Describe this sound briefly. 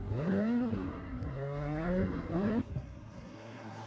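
Snowmobile engine revving hard.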